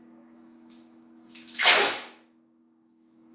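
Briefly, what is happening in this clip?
Clear packing tape being pulled off its roll in loud rasping strips and wound around a stack of cardboard boxes.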